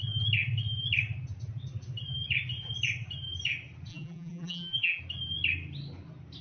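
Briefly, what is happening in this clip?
A caged prenjak (a small Indonesian warbler) sings its territorial call over and over.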